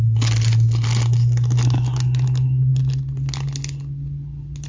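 Clear plastic bag crinkling in the fingers as a bagged plastic miniature is handled, in irregular crackles, with a steady low hum underneath.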